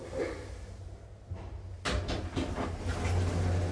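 Schindler 3300 elevator's automatic sliding doors opening: a sudden start about two seconds in, then the door operator running with a low hum that grows louder near the end as the panels slide apart.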